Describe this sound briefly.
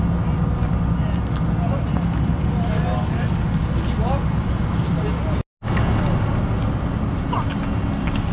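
A LAV-25 light armored vehicle's diesel engine idling steadily close by, a continuous low hum.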